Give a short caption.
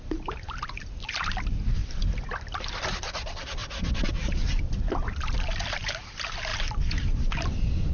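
A metal camp pan being scrubbed by hand in lake water at the shore: steady rubbing and scraping with water splashing and trickling, and a few sharp clinks.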